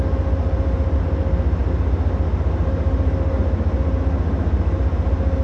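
Amtrak passenger train's diesel locomotive idling while the train stands at the station: a steady low rumble with a constant hum over it.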